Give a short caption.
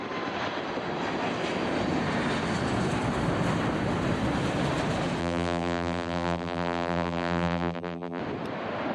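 Boeing 737 MAX's CFM LEAP-1B jet engines on landing approach.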